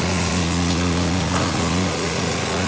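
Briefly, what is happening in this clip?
Craftsman gas walk-behind lawn mower's single-cylinder four-stroke engine running steadily while mowing grass.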